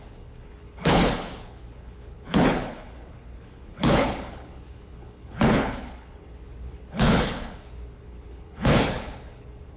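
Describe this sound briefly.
A bare fist punching a handheld Impact Pad striking shield.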